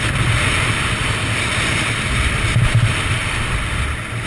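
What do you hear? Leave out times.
Skis hissing and scraping over packed snow on a downhill run, with wind buffeting the action camera's microphone in gusty low rumbles.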